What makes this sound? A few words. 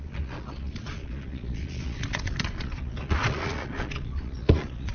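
plastic sleeve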